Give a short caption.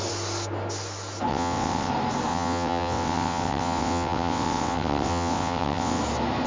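DeVilbiss SRi Pro spray gun hissing as it lays light coats of 2K clear lacquer, the trigger pulled and released in repeated passes with short breaks between them.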